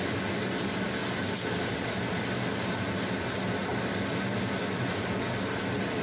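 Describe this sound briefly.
A steady machine hum with a low drone and an even hiss over it, as a spatula stirs thick chilli sauce in a wok.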